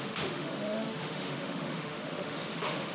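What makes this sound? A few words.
plastic jar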